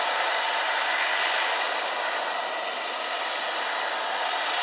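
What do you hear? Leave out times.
Jakadofsky Pro 6000 model gas turbine powering a large radio-controlled Aérospatiale Gazelle scale helicopter in flight: a steady high whine with a rushing hiss.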